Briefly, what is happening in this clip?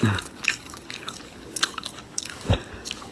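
Chewing close to a phone's microphone: an irregular run of small wet clicks and smacks.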